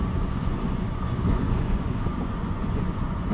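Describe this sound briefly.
A car driving along at steady speed: a constant low rumble of engine and tyres on the road, with a faint steady whine above it.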